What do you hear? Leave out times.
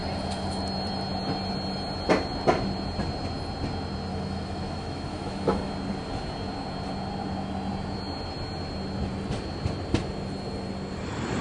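Passenger train running on rails, heard from a coach doorway.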